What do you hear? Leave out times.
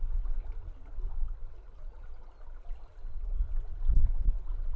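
River water flowing, a steady rush with a low rumble underneath.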